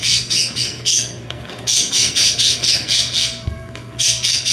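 Plastic bag of frozen strawberries crinkling as it is pulled open and handled, in three runs of quick rustling bursts, several a second.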